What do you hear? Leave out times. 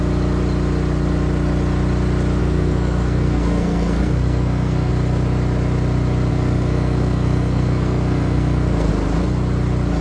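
Wolfe Ridge 28-ton high-output log splitter's engine running steadily, its note changing briefly several times as the splitter is worked.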